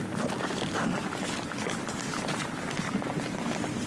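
Footsteps of a person walking slowly, a few soft, irregularly spaced steps.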